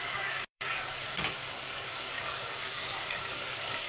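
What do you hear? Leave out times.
Chicken and freshly added yogurt sizzling in hot oil in a clay pot while a wooden spoon stirs them.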